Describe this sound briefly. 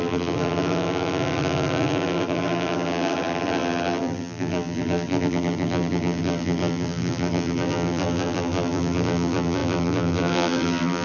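Single-cylinder four-stroke engine of a Yamaha Jupiter-based 185 cc drag bike, idling steadily.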